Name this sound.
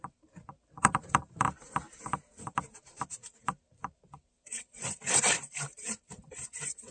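painting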